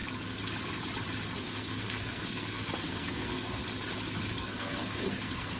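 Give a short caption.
Steady trickling, running water.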